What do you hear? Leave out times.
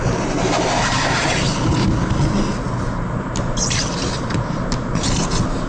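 A small hand-held blade scraping dried pinstripe paint off a glass panel. It goes in a quick run of short, irregular scraping strokes, a few louder than the rest.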